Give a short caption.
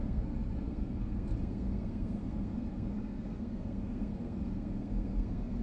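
A car driving.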